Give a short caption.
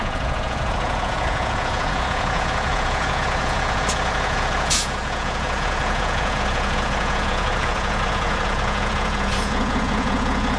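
Diesel engine of a 2021 International LoneStar truck tractor idling steadily.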